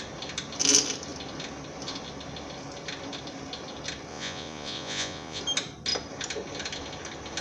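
SIEG SC4 bench lathe running under power during a thread-cutting pass in POM plastic: a steady motor and gear hum with regular light clicks about twice a second, and a louder clatter about half a second in.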